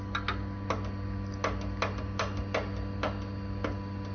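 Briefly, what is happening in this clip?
Clicks of a Dell CRT monitor's front-panel menu buttons, pressed many times in irregular runs, over a steady electrical hum.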